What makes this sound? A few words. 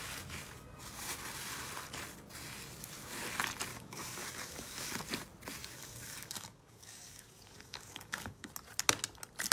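slime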